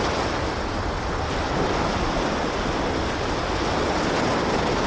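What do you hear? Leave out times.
Ocean surf washing onto a beach.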